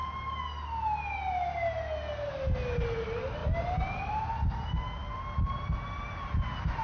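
A wailing siren slowly rising and falling, two full sweeps, over a low rumble. Deep thumps, about one a second, come in about a third of the way through and stop near the end.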